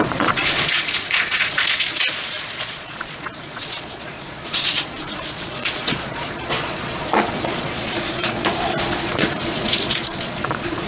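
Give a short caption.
A large knife chopping chicken pieces on a wooden block.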